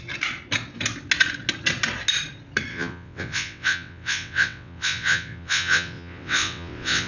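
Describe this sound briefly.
Angle grinder cutting a steel bolt clamped in a vise, in two runs.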